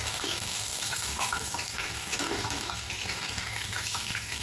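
Paneer cubes frying in hot oil in a wok: steady sizzling and crackling, with a few clinks and scrapes of a perforated metal skimmer against the pan as the fried cubes are lifted out.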